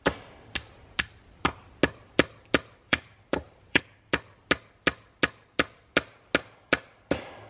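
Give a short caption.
Hammer driving staples into a wooden fence post to fasten welded wire fence.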